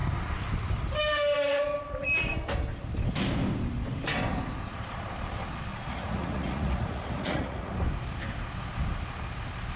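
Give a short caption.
Diesel machinery running steadily.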